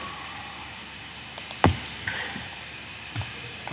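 A few faint computer mouse clicks, the sharpest one a little under two seconds in, over a low room hiss.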